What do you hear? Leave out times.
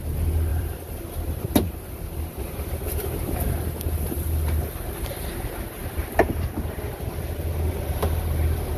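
Sportfishing boat's engine running with a steady low hum, under wind buffeting the microphone and water rushing past the hull, with a few sharp knocks.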